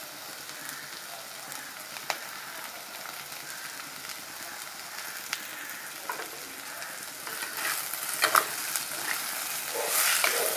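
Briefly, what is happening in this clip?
Sliced onions, green chillies and garlic sizzling in hot oil in a clay pot, with a steady frying hiss.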